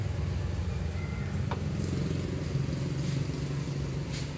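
Suzuki Multicab's F6A three-cylinder engine idling steadily with an even, low rumble.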